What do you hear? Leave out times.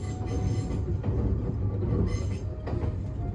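Nagano Electric Railway limited express train (ex-Odakyu Romancecar) running along the track, heard from inside the front observation cabin: a steady rumble of wheels on rails.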